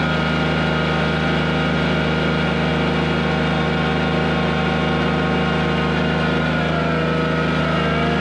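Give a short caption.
John Deere compact tractor's three-cylinder diesel engine running steadily as it pulls a steel box drag through loose dirt.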